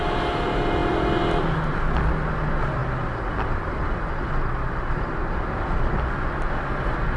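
Car driving at about 50 mph, its road and engine noise heard from inside the cabin as a steady rushing. A steady tone with overtones sounds over it and cuts off about one and a half seconds in.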